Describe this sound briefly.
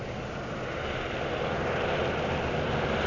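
A biplane's propeller engine flying past. It grows louder.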